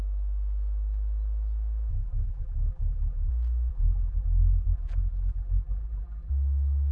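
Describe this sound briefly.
Subwoofer playing a slow sine-wave sweep: a deep, steady hum gliding smoothly upward from about 33 to nearly 80 hertz, with fainter overtones rising above it and the level climbing slightly as it goes.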